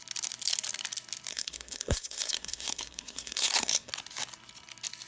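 Foil wrapper of a 2017 Topps Stadium Club baseball card pack being torn open and crinkled, with a single sharp tap about two seconds in. The crinkling stops about a second before the end.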